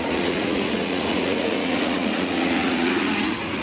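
A pack of motocross dirt-bike engines running together at high revs, a loud, dense drone that eases slightly near the end.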